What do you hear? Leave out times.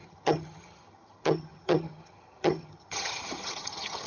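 Rapid repeated strokes of a hand tool on the wooden Victrola cabinet, coming in three bursts.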